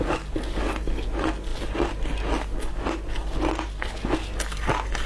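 Matcha-flavoured shaved ice being bitten and crunched in the mouth, picked up close by a clip-on microphone: an irregular run of crisp crunches, two or three a second.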